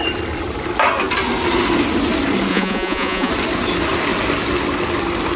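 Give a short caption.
Half-cooked basmati rice and its hot water poured from an aluminium pot into a perforated aluminium colander, the water splashing and draining steadily.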